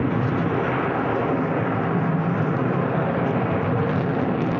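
Sukhoi Su-27 fighter jet in flight, its twin AL-31F afterburning turbofan engines making a loud, steady jet noise.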